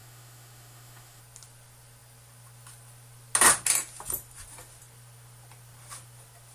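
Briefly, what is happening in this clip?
Flush cutters snipping the excess leads off a freshly soldered through-hole resistor.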